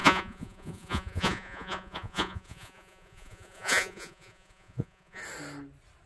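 Scattered knocks and clicks of cabin furniture being handled: the fold-out desk and fittings around the bed. A short breathy sound comes about five seconds in.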